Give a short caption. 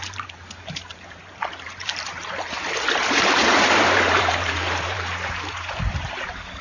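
Shallow water washing and trickling over rocks, with small splashes.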